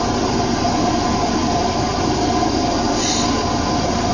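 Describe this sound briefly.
Steady hum inside a car cabin while the car stands in traffic.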